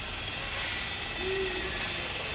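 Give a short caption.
Steady rushing hiss with a low rumble: compressed natural gas flowing out of a car's CNG cylinder into another cylinder during transfer.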